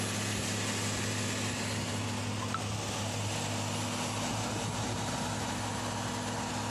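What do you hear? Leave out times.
Heavy truck engine running in a steady low drone, mixed with road and wind noise from traffic on the move.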